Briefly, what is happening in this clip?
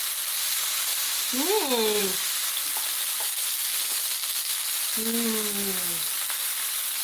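Steaks sizzling steadily on a hot tabletop grill pan.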